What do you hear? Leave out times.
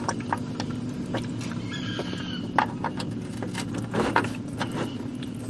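Transmission fluid mixed with floodwater pouring and dripping from the loosened automatic-transmission pan, with scattered clicks and knocks of hands and tools on the metal pan, over a steady low hum.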